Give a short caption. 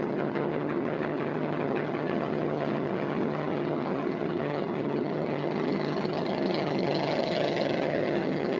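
B&M wing coaster train moving along its track, a steady mechanical rattle made of many fast clicks heard from the front row.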